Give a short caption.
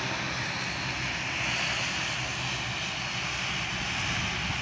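Bombardier Dash 8 Q400's twin Pratt & Whitney PW150A turboprops running as the aircraft moves along the runway. A steady drone with a low propeller hum under a broad hiss, holding an even level.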